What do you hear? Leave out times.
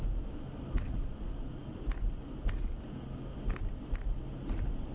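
Car driving at steady road speed, heard from inside the cabin: a continuous low rumble of engine and tyres on the road, with scattered short clicks and knocks.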